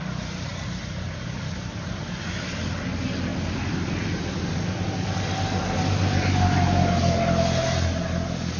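A motor vehicle's engine running with a steady low hum. It grows louder past the middle and eases off near the end, with a faint whine over it.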